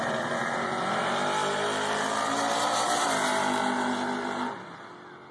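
Drag-race cars launching and accelerating hard down the strip, engines rising in pitch through several gear changes. Loudest as they pass about three and a half seconds in, then dropping off sharply about a second later.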